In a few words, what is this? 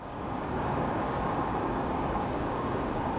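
vehicle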